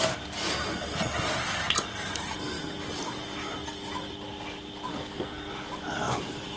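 Near-quiet room with faint handling rustle and a few soft clicks. About three seconds in, a faint steady electrical hum sets in as the variac is turned up to light the bulb.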